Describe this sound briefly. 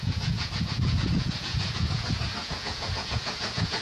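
Ivatt Class 2MT steam tank locomotive No. 41241 working toward and past with its coaches.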